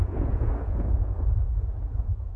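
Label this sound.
thunder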